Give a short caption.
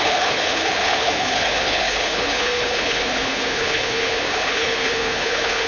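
Kia Sportage 2.0-litre four-cylinder engine idling steadily just after its first start on a newly fitted timing belt.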